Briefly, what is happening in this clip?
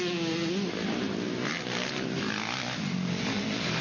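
Motocross motorcycle engines revving hard through mud, their pitch rising and falling again and again as the throttle is worked.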